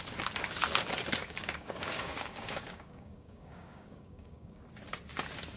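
Plastic packaging crinkling and rustling as items are rummaged through, busiest in the first three seconds, then quieter with a few scattered rustles.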